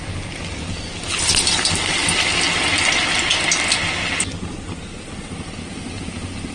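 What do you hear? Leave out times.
Urad dal vadas deep-frying in hot oil.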